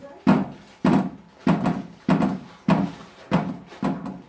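Repeated bangs of a toddler hitting a table, about eight in a steady rhythm of roughly one every 0.6 s, each ringing out briefly, stopping shortly before the end.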